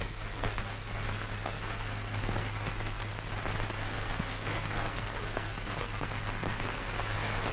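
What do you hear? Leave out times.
Old film soundtrack noise: a steady low hum and hiss with scattered crackles and clicks.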